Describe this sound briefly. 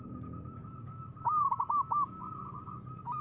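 Zebra doves (perkutut) cooing.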